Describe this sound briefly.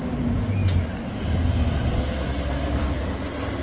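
Engine of a blue Zamyad pickup truck running close by as it moves off, a steady low rumble.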